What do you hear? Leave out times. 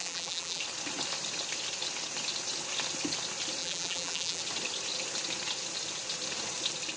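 Chicken breast strips frying in hot oil in a wok.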